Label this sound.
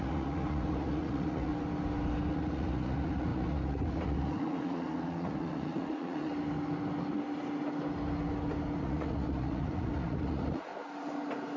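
diesel locomotive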